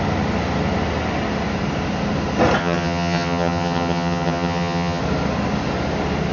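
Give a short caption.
Heavy machinery breaking up concrete.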